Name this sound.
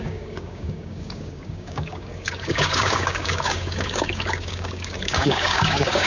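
water splash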